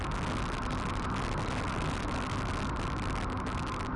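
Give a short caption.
Steady car road and engine noise at highway speed, heard from inside the car through a dashcam microphone, loud and rough with frequent crackles.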